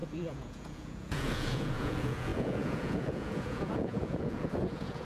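Wind buffeting the microphone of a camera on a moving bike, a loud rushing rumble that cuts in suddenly about one and a half seconds in.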